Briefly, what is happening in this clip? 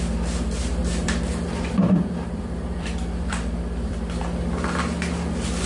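Handling noises at a table: small clicks and rustles as a cardboard product box is turned and opened.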